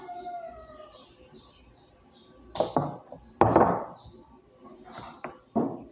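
A wooden table being wiped down with a cloth: a sharp knock, then a few short swishes and a click as the cloth and hands move over the wood. Small birds chirp faintly in the background.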